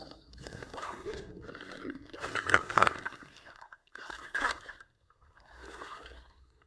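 Shallow water sloshing and splashing as people wade and move about in it, in irregular bursts, the loudest about two and a half seconds in.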